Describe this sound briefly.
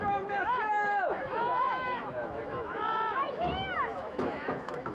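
Scattered shouts and calls from players and spectators at an outdoor soccer game, several voices overlapping without clear words.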